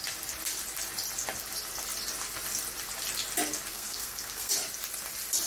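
Sliced onions sizzling steadily in hot mustard oil in a metal wok. A few sharp scrapes and knocks of a steel spatula against the pan come in the second half as they are stirred.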